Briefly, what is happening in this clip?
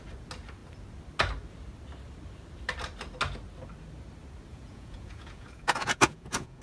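Keys being pressed on a Commodore home-computer keyboard.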